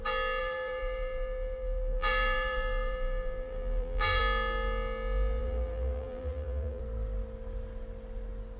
clervaux, church, bell
The bell play of Clervaux's church St. Barholomäus. Here recorded at 7 clock p.m.
At the end the slamming of some car doors nearby.
Clervaux, Kirche, Glocke
Das Glockenspiel der Clerfer Dekanatskirche. Aufgenommen um 7 Uhr abends. Am Ende das Schlagen von Autotüren.
Clervaux, église, cloches
Le carillon de l’église Saint-Barthélemy de Clervaux. Enregistré à 19h00. À la fin, une portière de voiture qui claque.
Projekt - Klangraum Our - topographic field recordings, sound objects and social ambiences
10 July, 18:49